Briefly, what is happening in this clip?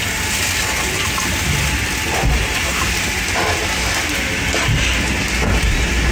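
Hot pan juices sizzling steadily in a roasting dish around a whole chicken. Scattered soft taps and thuds come as chopped bell peppers and onion drop off a cutting board into the dish.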